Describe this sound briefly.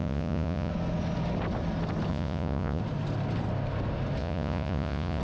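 Kawasaki Teryx side-by-side's V-twin engine running under way on a dirt trail, heard from the open cab with tyre and wind noise.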